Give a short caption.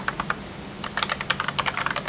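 Typing on a computer keyboard: two quick runs of keystrokes.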